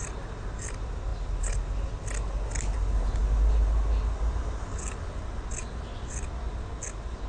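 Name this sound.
scissors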